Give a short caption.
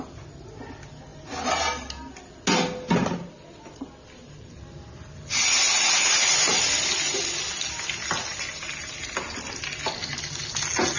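Hot tempering oil with mustard seeds, cumin, garlic, dried red chillies, curry leaves and asafoetida poured from a small pan into a pot of sambar.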